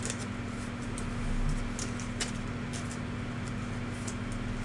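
Scattered light clicks and taps from trading cards and their packaging being handled on a table, over a steady low hum.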